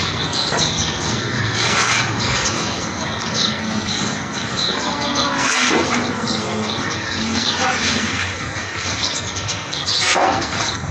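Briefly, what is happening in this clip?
Irregular knocks and clatters over a steady low hum.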